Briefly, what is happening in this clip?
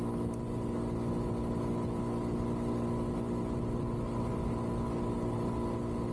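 Motorcycle engine running at a steady cruising speed.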